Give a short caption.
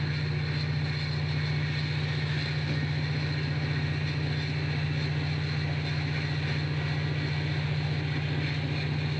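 Diesel passenger train's engine running with a steady, unbroken drone while the train is under way, heard from inside the carriage.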